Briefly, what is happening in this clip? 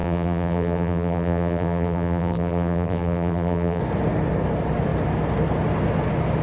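Volvo FH truck cruising at a steady speed, heard from inside the cab: an even engine hum with tyre and road noise that holds the same pitch throughout.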